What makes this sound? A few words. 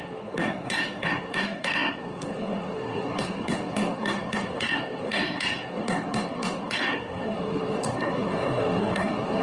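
hammer on anvil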